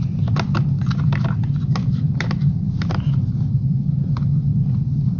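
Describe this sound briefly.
Scattered small clicks and taps of plastic parts being handled as a rubber drive belt is worked onto the motor shaft of a Bissell Powerforce Compact vacuum, over a steady low hum.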